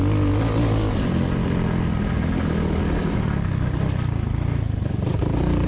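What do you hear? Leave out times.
2017 Honda Grom's 125 cc single-cylinder four-stroke engine, through an Arrow X-Kone exhaust, revving up and down under load off-road, its pitch rising and falling with the throttle.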